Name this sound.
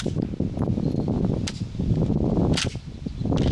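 rifle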